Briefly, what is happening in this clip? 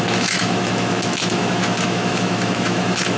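A heated butter knife's metal blade scraping across a slice of bread as it spreads softened butter, a few faint scratchy strokes over a steady low hum.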